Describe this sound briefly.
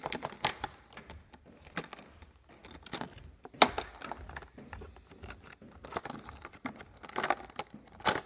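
Small hard-plastic animal figurines being worked out of their clear plastic tube.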